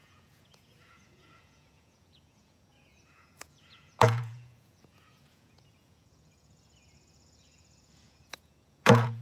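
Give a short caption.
Golf balls chipped with a 7-iron into a plastic bucket lying on its side: a light click of club on ball.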